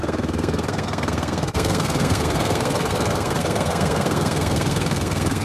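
Bangka outrigger boat's engine running steadily under way with a fast hammering beat, over a hiss of wind and water rushing past the hull. The sound breaks off and jumps about one and a half seconds in.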